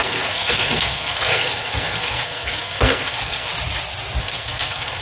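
Breakfast frying in a pan: a soft, steady sizzle with scattered small pops and crackles, and one sharper click about three seconds in.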